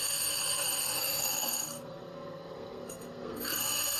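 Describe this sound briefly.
Vevor 8-inch variable-speed bench grinder at its lowest speed, with a high-speed steel drill bit pressed hard against the wheel.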